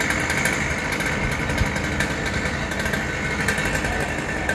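The pile-driving rig's engine idling steadily, with no hammer blows.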